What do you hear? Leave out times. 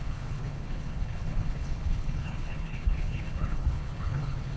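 Wild birds calling from the woods edge, with several short repeated songbird phrases and a few sharper, harsher calls, over a steady low hum.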